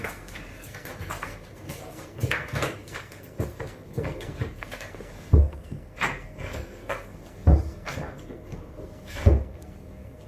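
Wooden knocks and clatter as plywood subwoofer-box panels and hand tools are handled during assembly, with three heavy, deep thumps about two seconds apart in the second half.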